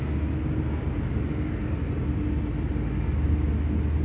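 UD Trucks Quester CKE 250 diesel engine pulling the truck along slowly in first gear, heard inside the cab: a steady low rumble with a constant hum over it.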